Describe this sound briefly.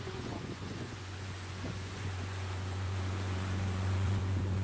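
Motor of an open fibreglass river boat running steadily under way.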